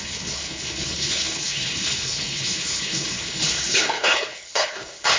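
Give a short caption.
Tap water running into a stainless-steel sink as dishes are washed, a steady hiss.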